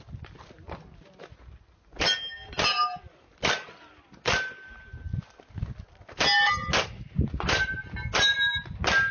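Glock 34 9 mm pistol firing about ten shots at an uneven pace, starting about two seconds in. Several shots are followed by the ringing of struck steel targets.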